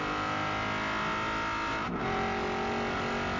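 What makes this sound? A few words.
race car engine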